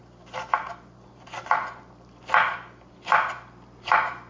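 Kitchen knife slicing serrano chiles into thin rings on a wooden cutting board. The blade knocks on the board at a steady pace, a little faster than once a second, about six cuts.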